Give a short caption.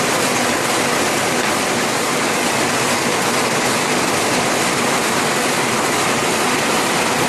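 EMS-UT70 automatic express mail envelope forming machine running while it feeds and stacks envelopes.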